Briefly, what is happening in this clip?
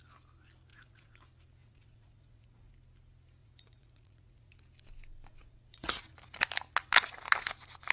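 Kinder Joy egg's foil seal being peeled and its plastic capsule handled: crinkling, crackling and tearing.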